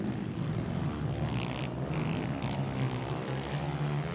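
Motocross dirt bike engines running on the track, their pitch rising and falling as the riders work the throttle through the corners.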